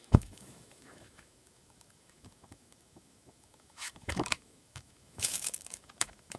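Pages of a paperback picture book being handled and flipped: a single thump just after the start, then two bursts of paper rustling as pages are riffled in the second half, with a few light clicks.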